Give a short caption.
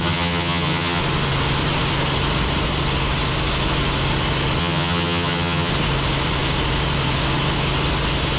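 Helicopter in flight: a steady, loud drone of rotor and engine with a strong low hum and a faint high whine, unchanging throughout.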